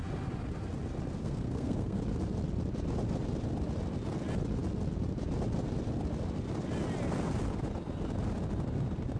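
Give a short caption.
Yamaha two-stroke moped engine running at riding speed alongside a car, its pitch slowly rising and falling as the throttle changes, heard through the car's open window.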